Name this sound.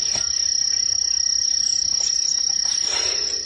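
insects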